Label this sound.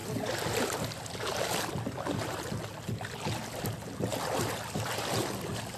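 water splashing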